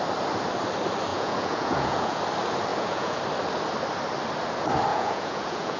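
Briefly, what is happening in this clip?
Steady rush of a stream in full flow tumbling over rocks, with a waterfall ahead, after heavy rain.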